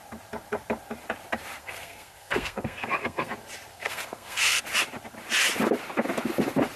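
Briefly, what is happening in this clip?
A plywood board being laid down and shifted on a bandsaw's metal table: a string of knocks with short scraping slides. Before it comes a run of quick, light clicks.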